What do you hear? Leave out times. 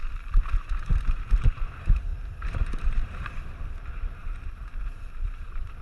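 Wind buffeting the microphone on a fast mountain-bike descent, over the rumble and rattle of the bike on a rough dirt trail.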